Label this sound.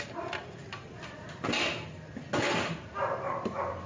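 plastic frame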